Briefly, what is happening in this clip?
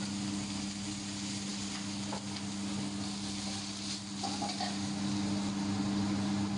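Stir-frying in a wok over a gas burner: food sizzling while a metal ladle stirs and now and then knocks against the wok, over a steady low hum.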